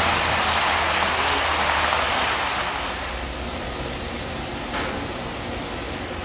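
Large-scale (1:29) garden railroad freight train with ball-bearing metal wheels rolling along outdoor track: a steady rolling rumble that eases off after about three seconds, with two short high squeals later on.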